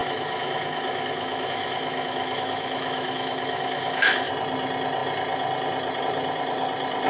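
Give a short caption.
Mechanical bottle jack giving way in a hydraulic press past about 14 tonnes.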